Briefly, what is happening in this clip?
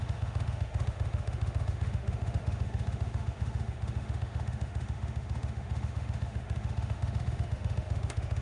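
Indian Roadmaster's V-twin engine idling steadily, with a fast, even low pulsing.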